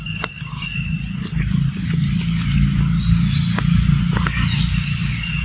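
Baby macaque biting into and chewing a ripe mango, with scattered short wet clicks and smacks from its mouth on the fruit. A rough low rumble swells from about a second in and fades near the end.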